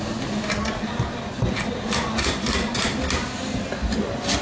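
Small metal clicks and clinks of lock nuts, washers and bolts being handled by hand on a stacked-plate HHO dry cell, with a quick run of clicks about one and a half to three seconds in and a couple more near the end.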